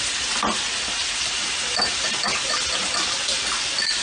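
A spoon stirring a thin mix of oil, water and cornstarch in a small bowl, clinking against its side several times, loudest about two-thirds of a second in, over a steady hiss.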